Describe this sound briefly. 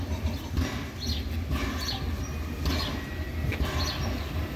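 Narrow-gauge steam locomotive 99 1781-6, a DR class 99.77–79 tank engine, coming slowly up the track.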